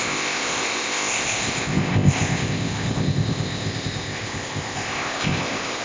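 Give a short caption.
Steady, loud rushing noise of running foundry machinery, with fans and motors around a cupola furnace.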